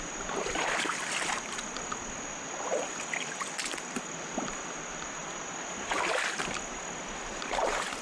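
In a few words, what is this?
water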